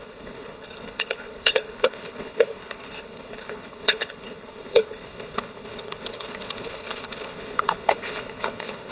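A spoon knocking and scraping against a small metal cooking pot as corn is tipped out, giving a string of sharp clinks. From about two-thirds of the way through, soft crackling and rustling follow.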